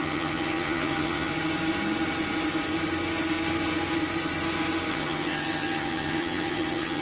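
Tarot 680 hexacopter's motors and propellers humming steadily in a hover, with a slight rise in pitch about two seconds in.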